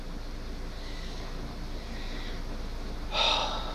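A person's short, noisy breath near the end, over a steady low background hum.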